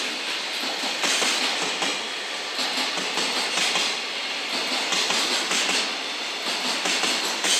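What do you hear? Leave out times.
Freight train's container wagons rolling past, their wheels clattering over the rail joints in a steady repeating clickety-clack over a continuous rolling rumble.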